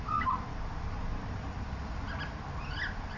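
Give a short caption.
Australian magpie warbling: phrases of quick chirps, whistles and trills, with short pauses between them.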